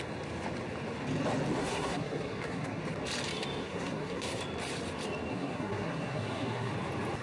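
Paper grocery bags rustling and crinkling in short bursts as they are handled and packed into a backpack, over a loud, steady rumble of street traffic.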